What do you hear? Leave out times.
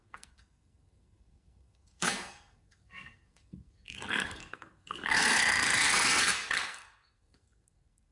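Slime being squeezed out through the neck of a slime-filled balloon: wet squelching and sputtering as slime and air are forced out.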